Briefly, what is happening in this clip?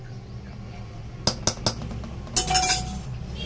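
Metal cooking utensils knocking and clinking.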